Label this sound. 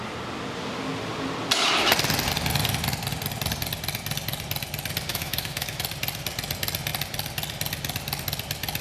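motorcycle engine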